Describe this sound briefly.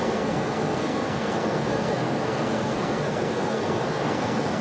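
A 130 W laser cutting machine running while it cuts carpet, giving a steady, even rushing machine noise.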